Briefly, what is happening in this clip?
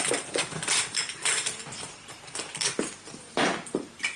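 Christmas baubles clicking and knocking against each other as they are handled, in an irregular run of light taps.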